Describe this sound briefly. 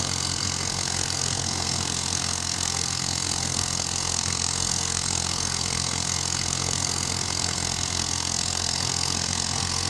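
New Holland Al-Ghazi 65 hp tractor engine running at a steady speed under load as it powers a wheat thresher, with the thresher's even high hiss over the engine note.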